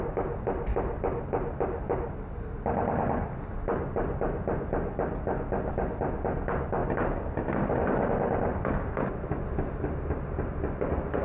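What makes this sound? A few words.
gunfire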